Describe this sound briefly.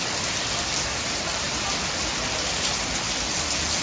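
Heavy rain falling steadily, a dense even hiss.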